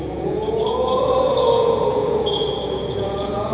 Jerusalem, Israel, Church of Holy Sepulcher - Chanting- Church of the Holy Sepulchre-2
A Zoom recording of the second part of the daily 17:00 pm chanting at the Church of the Holy Sepulchre, Christian Quarter of the Old City of Jerusalem
12 November 2021, 17:17